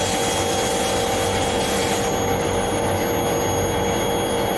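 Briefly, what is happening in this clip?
Steady machinery hum with an even hiss and a few constant tones.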